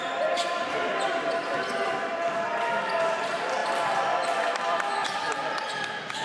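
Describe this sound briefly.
Basketball game sound: spectators and players shouting, with sharp thuds of the ball bouncing on the court.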